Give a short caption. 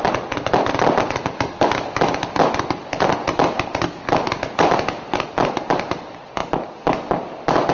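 A Blackfox 188-shot "W"-shaped fireworks cake (BFPC073) firing a rapid, continuous volley of shots and bursts.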